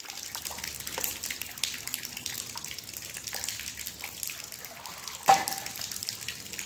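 Shallow river water splashing and dripping around a wading person's legs and hands as he reaches into the water, made up of many small scattered splashes and drips. A louder sudden sound comes about five and a half seconds in.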